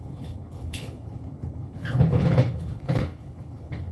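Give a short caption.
Household clatter over a steady low hum.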